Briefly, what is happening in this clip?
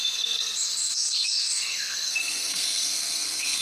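Tropical forest ambience.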